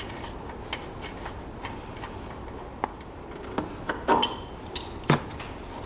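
Hand tools and metal parts clicking and clanking as a wrench is worked on the buggy's engine fittings, in irregular knocks with a few louder clanks, the loudest near the end.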